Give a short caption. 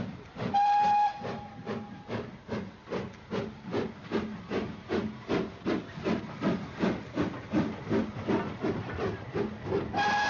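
Great Western steam locomotive getting under way: the exhaust chuffs in regular beats that quicken steadily.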